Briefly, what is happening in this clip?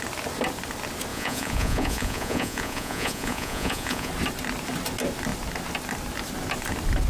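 Scattered sharp metallic clicks and taps of a wheel brace working the lug nuts on a steel space-saver spare wheel, and of a scissor jack's crank rod being turned.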